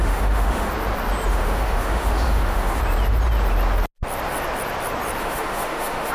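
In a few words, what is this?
insects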